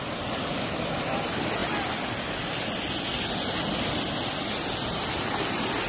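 Ocean surf breaking and washing up on a sandy beach, a steady rushing noise.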